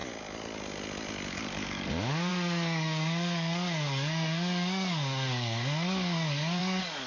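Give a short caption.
Gas chainsaw cutting into an oak limb.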